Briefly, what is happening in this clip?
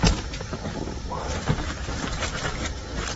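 Footsteps crunching and crackling over a floor strewn with broken drywall, paper and grit.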